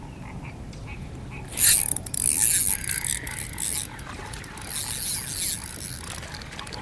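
A spinning reel being cranked quickly to reel in line, its gears and rotor running with a clicking, scraping rattle. It starts about two seconds in and goes on in several spells, with short breaks, until a little before the end.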